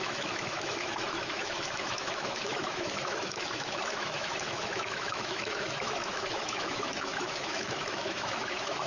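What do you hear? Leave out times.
Steady trickling, running water: a continuous rush dotted with many small splashes, with no let-up.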